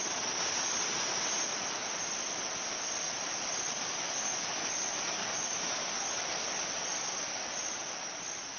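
Steady chorus of insects trilling at one high pitch, fading out near the end.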